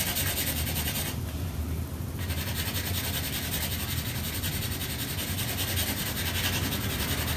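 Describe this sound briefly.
Graphite pencil shading on paper: a quick back-and-forth wrist stroke making a steady scratchy rubbing, with three brief pauses as the pencil lifts.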